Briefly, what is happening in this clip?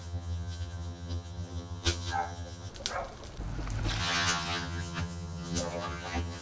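Chickens clucking and a rooster crowing in the background.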